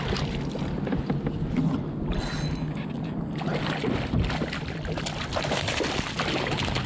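Hooked snook thrashing and splashing at the surface beside a kayak as it is brought to a landing net, with irregular sharp splashes and water sloshing; one louder knock-like splash comes about halfway through, and the splashing grows busier near the end.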